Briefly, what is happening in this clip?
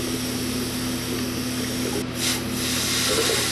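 Compressed air forced through a snowmobile's cooling system, pushing the last coolant out of the drain hose into a bucket of coolant. After a quieter stretch.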